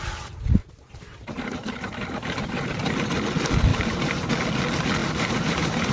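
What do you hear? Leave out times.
Small electric cement mixer (Harbor Freight's 1¼ cubic foot model) running steadily.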